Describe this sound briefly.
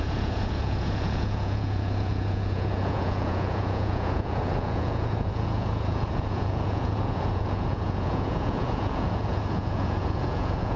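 KTM 690 Duke IV's single-cylinder engine through an Akrapovic slip-on exhaust with the catalyst bypassed, pulling steadily while riding, with wind rushing over the microphone.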